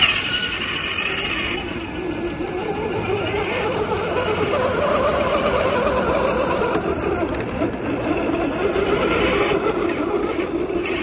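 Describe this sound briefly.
Electric motors and gear drives of scale RC crawler trucks whining as they crawl through deep snow.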